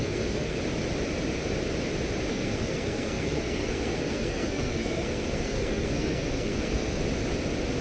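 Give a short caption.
Steady rushing of flowing river water, an even noise that neither swells nor breaks.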